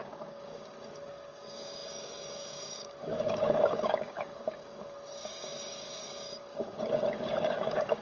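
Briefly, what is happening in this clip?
Scuba diver breathing through a regulator underwater.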